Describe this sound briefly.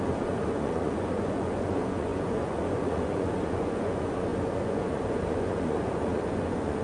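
Steady in-flight cabin noise aboard a KC-135 Stratotanker, an even rushing of engines and airflow.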